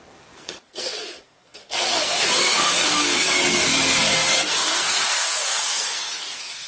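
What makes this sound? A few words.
drill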